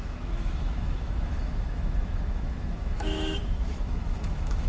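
Steady low rumble of a car's engine and road noise heard from inside the cabin as it moves slowly in traffic. About three seconds in, a vehicle horn gives one short toot of about half a second.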